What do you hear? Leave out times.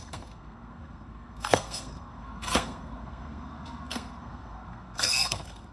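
Redcat Monte Carlo RC lowrider working its hydraulics-style suspension: short servo whirs as the body lifts and drops, with irregular sharp clacks and knocks as the wheels and chassis hit the hardwood floor.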